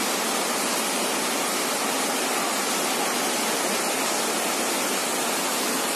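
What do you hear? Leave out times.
Steady rushing of running water, an even hiss with no breaks. The top of the hiss shifts slightly at a few points.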